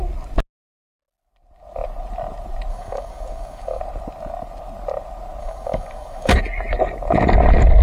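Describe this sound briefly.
Underwater camera audio with a steady mid-pitched hum and scattered clicks and knocks.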